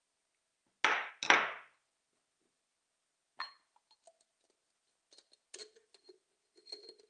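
Two short knocks about half a second in, then a string of light clicks and glass clinks with a thin ring as a glass catch jar is fitted and screwed onto the Comandante hand grinder's wooden body.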